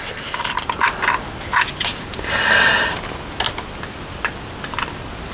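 Scattered sharp clicks and light taps from handling pieces of polystyrene foam and a hot glue gun, with a short scratchy rubbing sound near the middle.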